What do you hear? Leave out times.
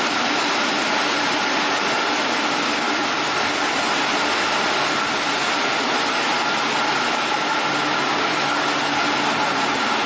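Steady, unbroken din of a running three-piece food can production line, with a faint constant whine over the machinery noise.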